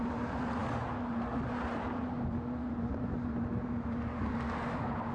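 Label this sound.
car traffic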